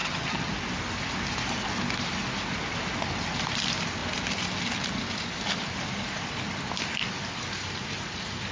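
Loose potting soil being tipped from a black plastic nursery pot onto a potted plant, with a few short crackling taps about four and seven seconds in, over a steady rain-like hiss.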